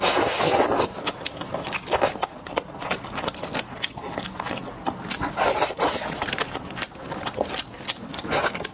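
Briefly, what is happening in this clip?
Close-miked eating sounds of steamed chicken: irregular wet chewing and sucking of the meat, mixed with tearing of the chicken by hands in plastic gloves.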